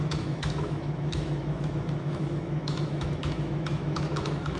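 Typing on a computer keyboard: a run of irregular key clicks over a low, steady hum.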